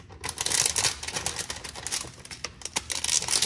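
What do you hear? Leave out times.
Thin plastic window tint film crinkling and crackling as its clear protective top layer is peeled off by hand.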